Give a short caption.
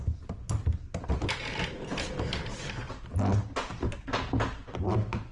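Plastic squeegee rubbing and squeaking over wet paint protection film on a car bumper, with scattered knocks from handling the panel and film.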